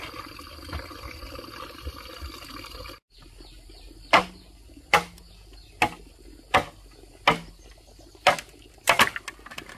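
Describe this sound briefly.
A steady outdoor background with faint insect chirring.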